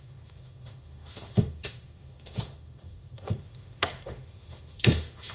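Paper and sticky tape being handled: scattered light clicks and taps, about six of them, sharpest near the middle, over a low steady hum.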